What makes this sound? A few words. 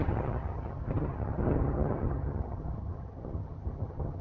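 rumble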